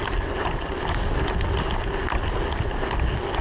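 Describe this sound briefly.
Wind buffeting the camera microphone on a Trek 4500 mountain bike speeding downhill, over the steady rolling of its tyres on a dirt and gravel road.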